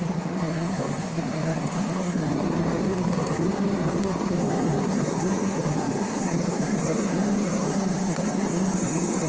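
Steady rushing outdoor background noise with a low hum in it, broken by two short sharp clicks about four seconds apart.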